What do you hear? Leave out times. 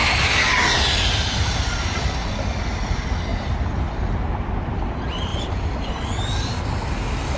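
Electric Kyosho GT2-E radio-controlled car driving on asphalt.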